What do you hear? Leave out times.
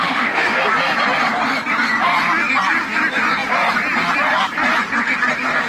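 A flock of domestic ducks and geese quacking and honking, many calls overlapping in a continuous din.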